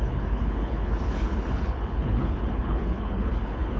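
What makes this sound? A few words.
outdoor ambience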